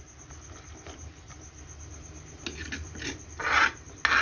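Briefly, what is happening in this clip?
Metal ladle scraping and knocking against the inside of an aluminium cooking pot as spice paste is stirred into simmering vegetables.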